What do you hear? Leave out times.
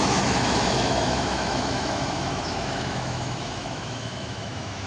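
Road traffic passing close by on a highway: motorcycles, cars and trucks, a steady engine hum with tyre noise that swells and fades as each vehicle goes past.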